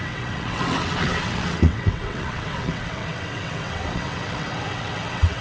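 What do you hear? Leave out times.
Carpet extraction machine running, a steady hiss with a faint whine as its stair wand works the carpet, with several short low thumps from the wand and phone being handled.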